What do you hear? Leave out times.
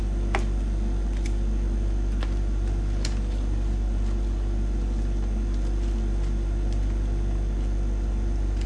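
Steady low hum and rumble of background noise, with a few faint light clicks from handling the clear plastic bubble balloon and its gypsophila and feather filling.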